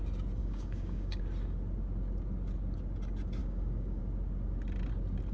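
Plastic fork scraping and clicking in a small cup of red beans and rice, a few faint clicks over a steady low hum.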